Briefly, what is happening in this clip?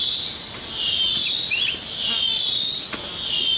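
A shrill insect call on one high note.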